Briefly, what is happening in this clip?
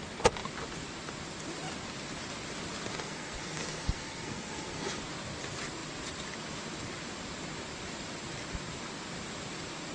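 Steady rushing of a jungle river and its waterfalls, with a few sharp knocks.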